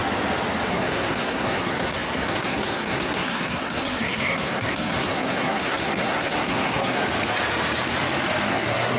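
An engine running steadily close by, with many fast clicks over it.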